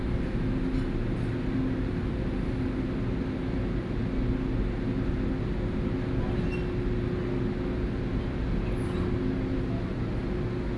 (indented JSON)
{
  "title": "Xizhi Station, New Taipei City, Taiwan - Railway platforms",
  "date": "2012-11-04 07:51:00",
  "latitude": "25.07",
  "longitude": "121.66",
  "altitude": "15",
  "timezone": "Asia/Taipei"
}